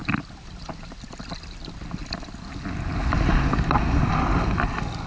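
Shallow river water sloshing and splashing around hands as a salmon is handled and lifted out of the water, with a few sharp knocks about three and a half seconds in.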